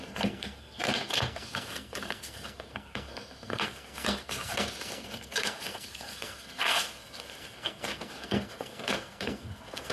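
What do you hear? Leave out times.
Irregular clicks, taps and knocks of hard plastic parts being handled and fitted onto a motorcycle's rear tail section, with a few louder knocks.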